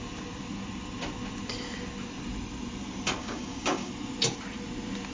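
Three sharp knocks a little over half a second apart, with a few fainter clicks before them, over a steady low hum.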